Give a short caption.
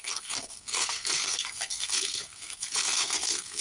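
Thin plastic packaging crinkling and tearing as it is handled and pulled open, in spurts.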